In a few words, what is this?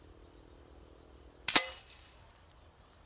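pellet impact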